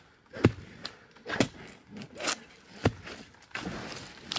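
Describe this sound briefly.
Bamboo shoot being dug from forest soil and its papery husk torn off by hand.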